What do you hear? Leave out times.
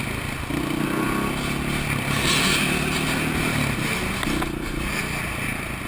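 Motorcycle engine running while riding through city traffic, heard from the rider's helmet.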